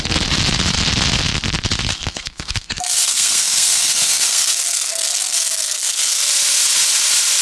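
Hundreds of pop-pop snap crackers (bang snaps) bursting on impact as they hit concrete, a dense rapid crackle of tiny snaps. About two and a half seconds in, the sound changes abruptly to a steady, hissing crackle.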